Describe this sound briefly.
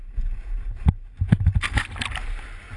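Plastic whitewater kayak sliding down a steep dirt bank in a seal launch.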